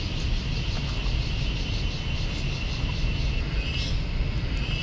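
Outdoor ambience: a steady low rumble under a high, pulsing buzz of insects.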